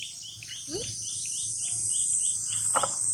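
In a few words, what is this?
insects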